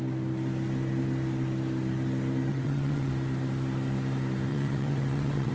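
Boat motor running steadily at constant speed, a low even hum.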